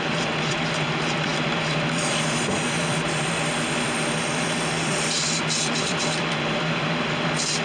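Steady small-motor hum with an even hiss, with a few brief light rattles and clicks about five and seven seconds in.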